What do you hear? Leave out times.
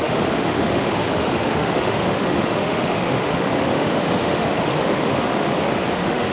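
Steady rushing of river water, with no distinct events.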